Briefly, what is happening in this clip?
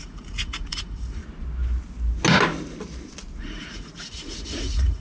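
Cloth rag rubbing and small metal clicks and scrapes as Brembo brake caliper spring clips are wiped and picked at with a screwdriver.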